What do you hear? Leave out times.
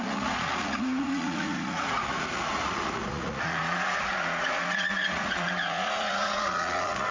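Modified cars pulling away hard one after another, engines revving up and falling back again and again, with tyre squeal as they slide out sideways.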